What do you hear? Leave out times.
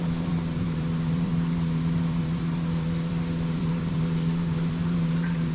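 An electric fan motor running with a steady, even hum.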